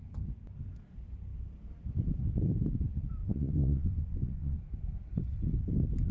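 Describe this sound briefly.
Wind buffeting the microphone.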